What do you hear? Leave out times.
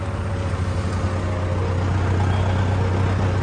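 Mahindra Arjun Novo 605 tractor's four-cylinder diesel engine running as the tractor drives along the road, heard from the driver's seat as a steady low drone.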